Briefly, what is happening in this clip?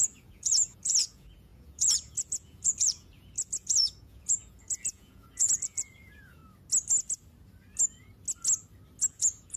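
Calls of young sunbirds, played as a lure.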